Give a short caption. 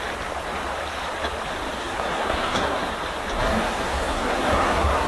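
Water splashing and sloshing as a herd of African elephants wallows and rolls in a dam, over a low wind rumble on the microphone.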